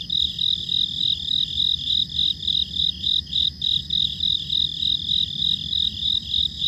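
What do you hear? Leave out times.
Crickets chirping in a steady, rhythmic chorus.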